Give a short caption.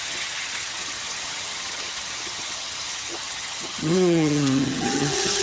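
Zucchini noodles and pesto sizzling in a frying pan, a steady hiss.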